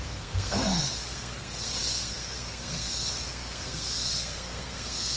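Insects calling in the trees: a high buzzing that swells and fades in a steady rhythm about once a second. A brief falling sound comes about a second in.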